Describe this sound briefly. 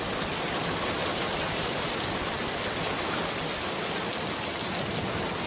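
Steady rain sound used as the masking track of a subliminal audio, an even hiss with a faint low rumble that comes and goes.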